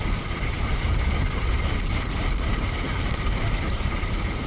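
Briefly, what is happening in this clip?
Lakeside outdoor ambience: steady insect chirring over a low rumble.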